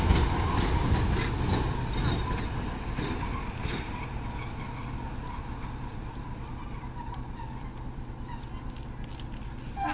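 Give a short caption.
060-DA1 diesel-electric locomotive with a Sulzer diesel engine running as it passes: the sound grows louder as it draws near and fades as it moves away. While it is closest, wheels click repeatedly over the rail joints.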